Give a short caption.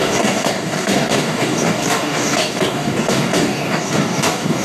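JR 211 series electric train rolling past, its wheels clacking sharply over the rail joints, often in quick pairs, over a steady rolling rumble.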